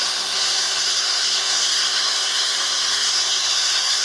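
Corded electric hand drill running steadily at full speed, its motor whining while it bores a hole through a bamboo pole.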